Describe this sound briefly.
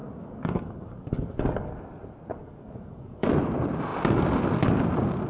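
Aerial firework shells going off at irregular intervals: about a dozen sharp bangs.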